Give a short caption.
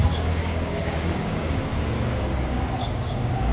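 Outdoor street ambience: a steady low rumble with a few short, high bird chirps scattered through it.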